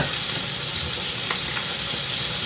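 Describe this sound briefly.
Chicken legs frying in hot oil in a skillet, a steady sizzle. A few sharp clicks come through it as a metal fork turns the pieces in the pan.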